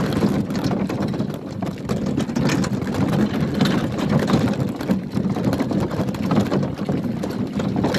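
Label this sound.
rattling gear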